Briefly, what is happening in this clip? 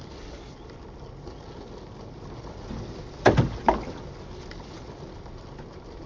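Steam and condensate in an acrylic pipe, a steady wet rushing noise broken by sharp knocks and clicks.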